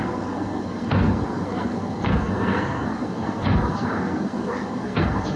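Four short knocks, about one every second and a half, like a cupboard door or something hard being bumped.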